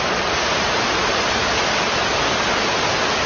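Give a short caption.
Hard clams sizzling in their own juice on a charcoal grill's wire grate: a steady, even hiss.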